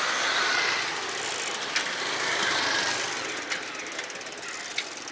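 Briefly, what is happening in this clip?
Clicking and rattling of a hand-cranked tricycle wheelchair's chain and crank as it is driven along a road, with road traffic swelling past several times.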